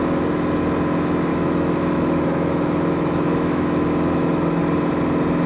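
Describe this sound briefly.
Land Rover Defender 110's 300Tdi 2.5-litre four-cylinder turbodiesel engine running steadily under way, heard from inside the cab.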